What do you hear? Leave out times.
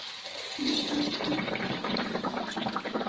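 Hot oil sizzling and crackling around a jaggery-and-rice-flour pitha deep-frying in a wok.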